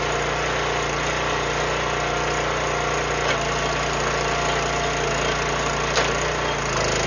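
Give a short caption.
Small gas engine of a hydraulic log splitter running steadily, with a higher whine coming and going as the ram works. A few sharp cracks of wood splitting.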